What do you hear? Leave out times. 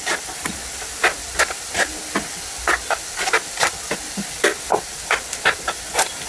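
Knife chopping vegetables on a cutting board.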